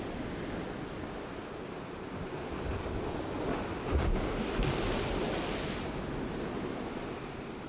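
Sea waves washing on the shore, with wind on the microphone. A wave builds about two and a half seconds in and breaks about three and a half seconds in with a loud low thump, followed by a hissing wash that dies away a couple of seconds later.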